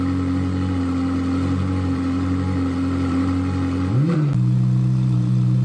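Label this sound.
car engine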